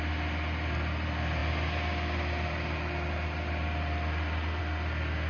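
John Deere 317 skid steer's diesel engine running steadily under load, a constant low hum with a noisier spread that fills in just after the start.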